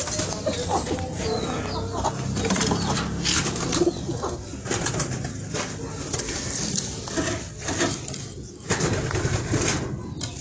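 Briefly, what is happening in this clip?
Doves cooing inside a wooden coop.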